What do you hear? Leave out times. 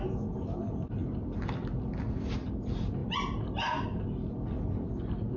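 A dog barking.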